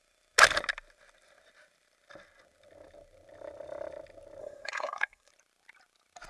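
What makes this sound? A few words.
speargun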